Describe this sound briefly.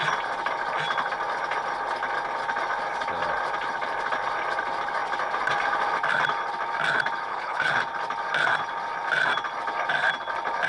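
Metal lathe taking an interrupted cut on an out-of-round, hard flame-cut steel plate.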